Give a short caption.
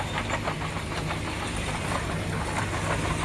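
An excavator's diesel engine running steadily under load while its chain-type ballast undercutter cutter chain drags through railway ballast, with a continuous clatter and rattle of stones.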